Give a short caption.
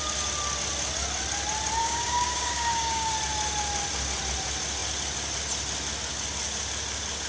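Steady running noise of the 2007 Honda Odyssey's engine and A/C system under the open hood, with a low hum.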